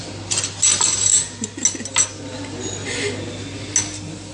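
Cutlery and dishes clinking on a café table: a handful of sharp clinks with a brief ringing, bunched about a second in, and one more near the end.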